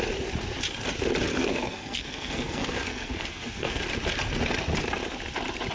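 Mountain bike riding fast over rough, rocky trail: tyres rolling over stones and the bike rattling, with frequent short knocks and clicks.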